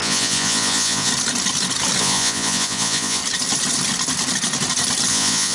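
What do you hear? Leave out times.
Brokk demolition machine's hydraulic tool breaking up the refractory lining of a blast furnace trough, a loud, steady, continuous machine noise with a constant hum underneath.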